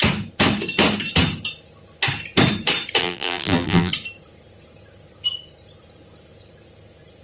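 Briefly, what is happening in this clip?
Metal tools clinking and knocking against a vehicle's transmission and its bolts.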